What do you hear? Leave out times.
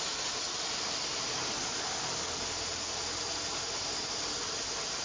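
Milling machine rough-machining a metal mould plate: a loud, steady hiss of spindle and cutting noise with a low hum underneath that shifts in pitch now and then.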